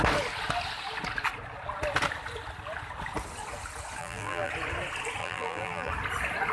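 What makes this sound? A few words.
stream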